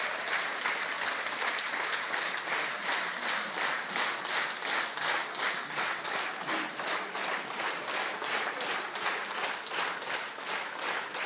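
Theatre audience applauding, the clapping falling into a steady unison rhythm of about three claps a second.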